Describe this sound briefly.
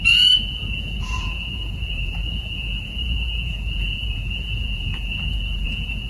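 Animal calls in woodland: a steady high-pitched trill continues throughout.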